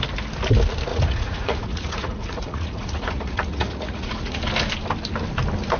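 Irregular wet slapping and pattering of freshly caught live red mullet flapping in the catch, with water dripping, and one heavier thump just under a second in.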